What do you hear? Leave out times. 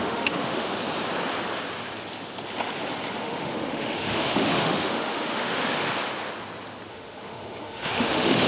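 Small surf breaking and washing up the sand at the waterline, swelling and fading in about four waves.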